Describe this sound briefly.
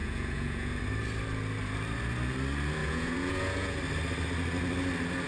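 Motorcycle engine running while riding at low speed through town.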